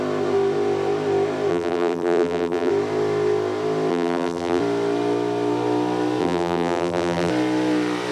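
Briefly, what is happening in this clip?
A 1984 Chevrolet four-wheel-drive pulling truck's naturally aspirated, single-carburetor small-block V8 held at high revs through a full pull, its pitch nearly level with a slight rise.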